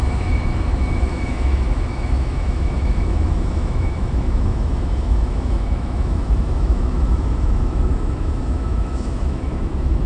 Des Plaines Ave., under the viaduct